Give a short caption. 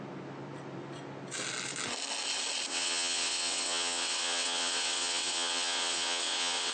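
Shielded metal arc (stick) welding with a 1/8-inch 6010 electrode laying a tack weld on steel pipe. After a steady low hum.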